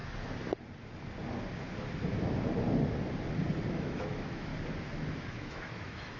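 Thunder rumbling over steady rain during a strong thunderstorm. The roll builds from about one and a half seconds in, is loudest around three seconds, and fades away. A single sharp click sounds just under a second in.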